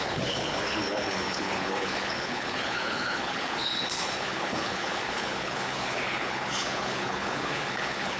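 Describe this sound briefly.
Indistinct background talk in a gym hall, with a few sharp knocks and slaps from two grapplers moving on the mats.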